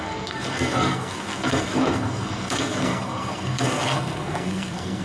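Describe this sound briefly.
Metal spatula scraping and turning potato and pea samosa filling in a kadai, with a steady sizzle of frying underneath.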